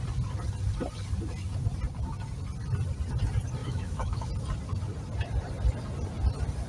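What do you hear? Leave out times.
Car cabin noise while driving slowly over a rough, muddy dirt road.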